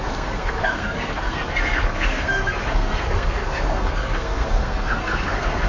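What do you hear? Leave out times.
A flock of birds calling in many short bursts, heaviest in two spells, over a steady low rumble.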